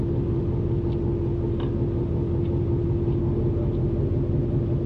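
Fishing boat's engine running, a steady low rumble with a constant hum. A few faint clicks come through during the first three seconds.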